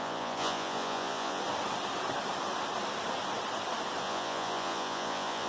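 Steady rushing of a waterfall, with a single short click about half a second in.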